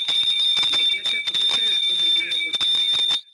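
Audio feedback in a web-conference's sound: a loud, steady high-pitched whistle with a weaker lower tone alongside it, over rough crackling. It cuts off abruptly at the end.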